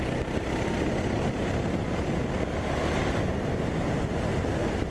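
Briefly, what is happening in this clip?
Rental go-kart engine heard onboard, running hard with its note slowly rising and falling as the kart speeds up and slows through the lap.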